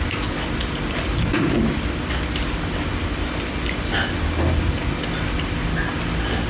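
A person chewing food with soft, scattered mouth clicks, and one louder mouth noise about one and a half seconds in.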